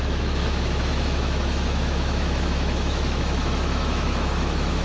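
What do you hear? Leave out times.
Pickup truck engine running with a deep, steady hum.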